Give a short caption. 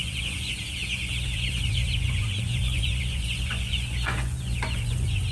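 A large flock of young chicks peeping constantly, many high chirps overlapping into a continuous chorus, over a low steady hum.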